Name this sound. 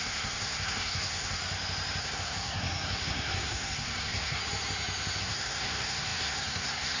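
motorcycle engine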